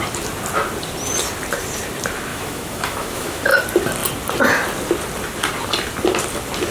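Eating by hand: soft chewing and mouth smacking and the small clicks of fingers picking at fish and rice on a banana leaf, with two louder short sounds about four seconds in.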